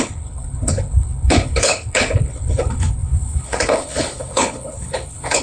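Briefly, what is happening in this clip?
Hand tools working the bolts of the ABS actuator's metal mounting bracket as it is loosened.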